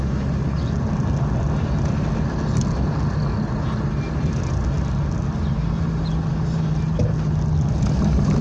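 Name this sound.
car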